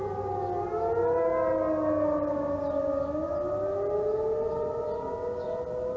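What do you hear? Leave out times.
Several outdoor tornado warning sirens, among them a Federal Signal 2T22 and A.S.C. T-128s, sounding the attack signal together. Their pitches rise and fall out of step with one another.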